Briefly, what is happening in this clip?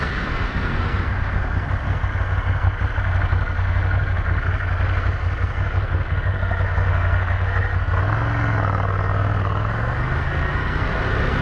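Ducati Scrambler 800's air-cooled L-twin through a Termignoni exhaust, heard from onboard while riding. The engine pulls up through the revs, holds a steady cruise.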